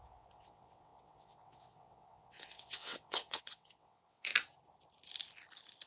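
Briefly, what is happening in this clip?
Slime being squeezed and squished by hand out of small containers.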